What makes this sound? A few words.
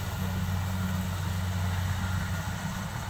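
combine harvester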